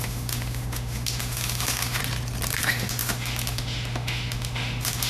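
Foil wrapper of a football trading card pack crinkling in irregular crackles as gloved hands open it and handle the cards.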